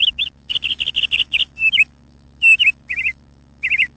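A small bird chirping in quick runs of short, high chirps, about seven a second. The runs break off with short pauses, and a few lower, down-slurred notes come near the middle.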